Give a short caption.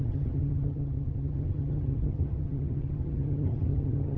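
Running sound of a KiHa 47 diesel railcar heard on board: the underfloor diesel engine drones steadily over the rumble of wheels on rail.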